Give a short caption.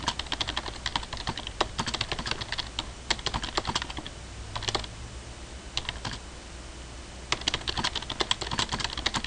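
Typing on a computer keyboard: quick runs of key clicks with short pauses between them, over a faint steady low hum.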